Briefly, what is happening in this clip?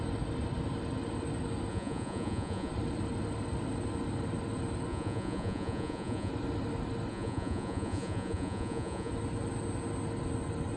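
Terex T560 truck crane running steadily while its hook is lowered on the hoist cable: an even engine drone with a steady hum running through it.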